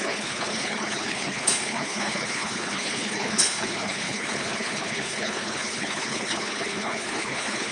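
Minced garlic frying in oil in a steel wok, a steady sizzle, with a metal ladle knocking against the wok twice as it is stirred.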